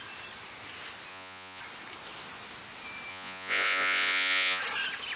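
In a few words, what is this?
animal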